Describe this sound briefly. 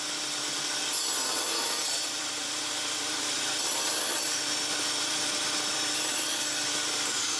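Table saw running and cutting through wooden boards.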